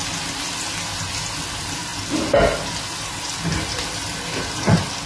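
Wild broccoli sizzling steadily in oil in a frying pan. About two seconds in there is a sharp knock as the lid of the pasta pot is handled, and a lighter knock comes near the end.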